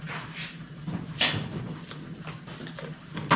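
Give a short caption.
A metal spoon clinking and scraping against a metal pot at irregular intervals as soup is eaten from it, over a steady low hum.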